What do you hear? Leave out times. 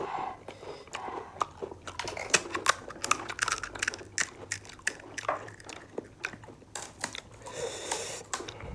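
Crisp panipuri shells crunching as two people bite into them and chew, a dense run of sharp crackles in several clusters with wetter chewing between.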